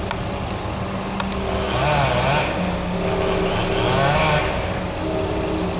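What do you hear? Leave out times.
Heavy construction equipment at a pipeline worksite running with a steady diesel drone that shifts in pitch now and then.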